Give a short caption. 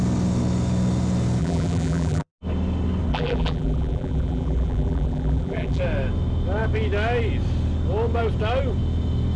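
Underwater, a scuba diver's regulator breathing and bursts of exhaled bubbles, irregular and fairly quiet.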